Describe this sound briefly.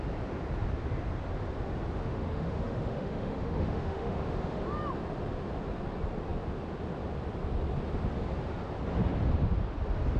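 Ocean surf washing continuously onto the beach, with wind buffeting the microphone.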